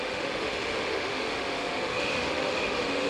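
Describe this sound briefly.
A DD51 diesel locomotive drawing five ballast-laden Hoki 800 hopper wagons slowly through station trackwork during shunting.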